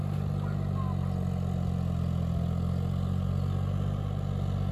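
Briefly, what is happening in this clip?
Farmtrac 6050C tractor's diesel engine running with a steady low drone as it cultivates a muddy paddy field.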